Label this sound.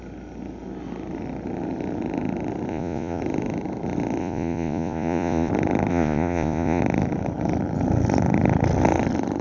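kitten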